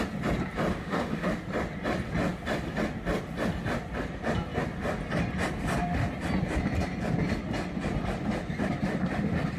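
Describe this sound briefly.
Adams O2 class 0-4-4 tank steam locomotive starting a train and pulling away. Hissing steam first.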